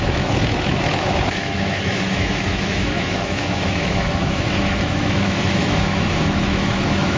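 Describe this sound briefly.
MD 500-series light turbine helicopter hovering at close range, its turboshaft engine and rotors running with a steady, loud whine and thrum.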